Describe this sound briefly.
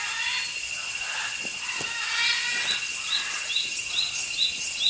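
Tropical forest ambience: several birds calling now and then over a steady high insect drone.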